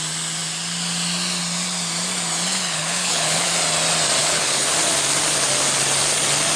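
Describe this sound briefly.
International super farm pulling tractor's turbocharged diesel engine running flat out through a pull.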